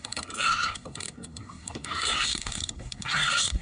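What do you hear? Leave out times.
Spinning fishing reel being cranked to bring in line.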